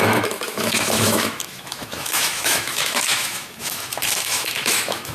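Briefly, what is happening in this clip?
A utility knife slitting open a cardboard comic mailer, with scraping and rustling as the cardboard is cut and handled.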